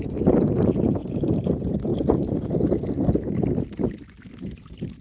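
Wind buffeting the microphone in heavy gusts. When it drops about four seconds in, a faint trickle of water is left: a thin stream falling from a fill pipe into a stock tank, the tank's continuous fill.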